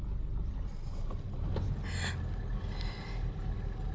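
Steady low rumble of vehicle engine and road noise heard from inside a moving car in traffic, with a brief higher noise about two seconds in.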